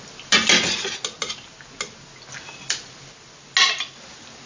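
Perforated metal skimmer clinking against a stainless steel pot and a glass dish as boiled chicken pieces are lifted out of the broth and set down: several separate clinks and knocks, the loudest about half a second in.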